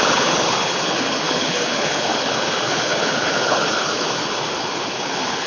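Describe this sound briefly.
Outdoor ambience: a steady hum of distant motor traffic with faint voices.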